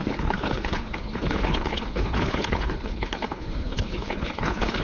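Mountain bike riding fast down a dirt trail: steady wind rumble on the microphone over tyre noise on dirt, with frequent clicks and rattles from the bike over the rough ground.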